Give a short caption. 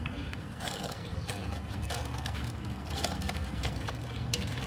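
Cut banana blossom pieces rustling and knocking against the inside of an aluminium cooking pot as they are packed in by hand, a quick run of light clicks and taps over a steady low rumble.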